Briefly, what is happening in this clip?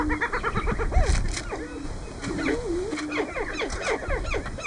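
Male greater prairie-chickens displaying on a lek: low, held booming notes come again and again, with quicker, higher calls in between.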